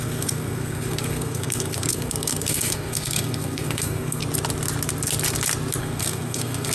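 Foil wrapper of a Topps Chrome Cosmic trading-card pack crinkling as it is torn open and the cards are slid out. The crackling starts about a second in and comes in quick, sharp bursts, over a steady low room hum.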